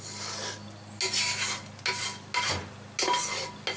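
Spatula scraping sauce out of a frying pan into a bowl: a soft pour, then about four quick scraping strokes starting just past half a second in.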